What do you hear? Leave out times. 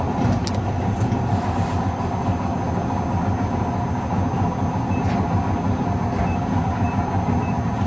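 A boat's engine running steadily, a continuous droning rumble with a thrumming pulse.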